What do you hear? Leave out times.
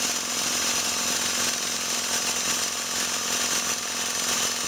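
Sky Drill boom-mounted anchor drilling rig boring anchor holes into a slope: loud, steady machine noise.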